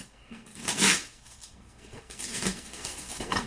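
A cardboard shipping box being torn open: a sharp rip of packing tape about a second in, then rustling of cardboard flaps and contents being handled.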